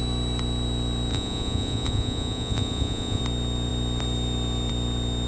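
Steady low hum and hiss of a Cessna 172 Skyhawk in flight, heard through the headset intercom feed, with faint electrical ticks about twice a second and a thin steady high whine.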